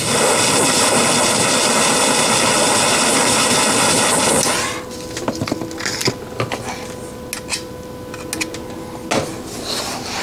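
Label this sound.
butane torch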